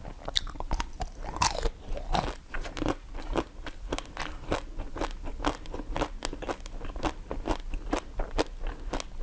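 Close-miked crunching and chewing as a pink-coated strawberry is bitten and eaten, the hard shell cracking in quick sharp crackles several times a second.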